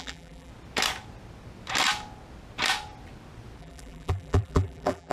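A few sharp metal clacks as the AlignIt alignment tool is pushed onto the LS1's rear cover and crankshaft. About four seconds in, an even run of clicks, about four a second, begins: a ratchet drawing up the lower oil pan bolts to pull the rear cover down flush.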